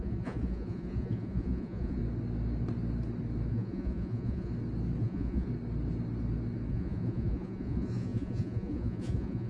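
Steady low machine hum with a regular throb about twice a second, with a few faint light clicks over it, one about half a second in and a couple near the end.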